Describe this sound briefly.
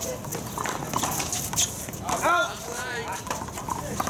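One-wall paddleball rally: a rubber ball repeatedly smacked by paddles and off a concrete wall, making sharp hits that come again and again throughout, with spectators talking.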